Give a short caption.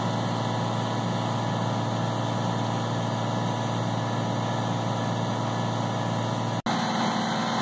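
Tractor engine and New Holland 351 grinder-mixer running steadily, grinding feed.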